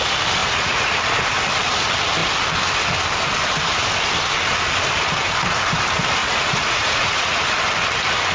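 Seasoning sauce bubbling and sizzling hard in a frying pan as king oyster mushroom slices simmer down in it: a steady crackle of bursting bubbles with small pops.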